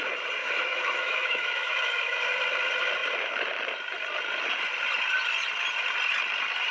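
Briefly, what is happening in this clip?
Crawler bulldozer working, with a continuous mechanical clatter of its steel tracks and a steady high whine.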